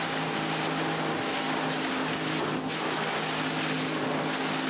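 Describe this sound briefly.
A small motorboat's engine running at a steady speed under the hiss of water and wind rushing past, with a few brief knocks along the way.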